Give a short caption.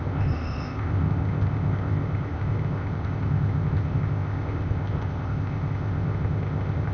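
A steady low hum with a rumbling haze beneath it, unchanging throughout, with a couple of faint light clicks.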